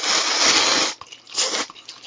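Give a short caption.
A person slurping instant noodles and broth from a paper cup: three long slurps.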